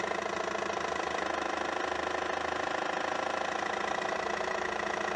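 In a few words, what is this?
car engine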